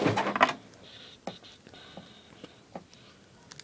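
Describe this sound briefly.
Plastic action figures being handled and set in a toy wrestling ring.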